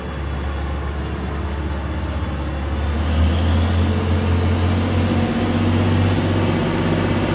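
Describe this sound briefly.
Engine of a Plymouth switcher locomotive running with a steady low hum as it hauls a caboose past.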